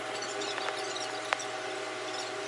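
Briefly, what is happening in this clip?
A steady electrical hum with a few short clicks and some rubbing, as the phone camera on the floor is handled and moved.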